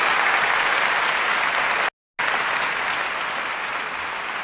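Theatre audience applauding steadily. The sound cuts out completely for a split second about two seconds in, then resumes and slowly dies away.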